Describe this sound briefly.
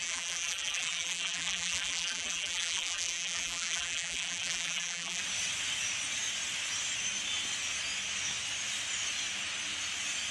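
A large flock of European starlings calling together in the treetops: a steady, dense, hissing chatter of many overlapping voices.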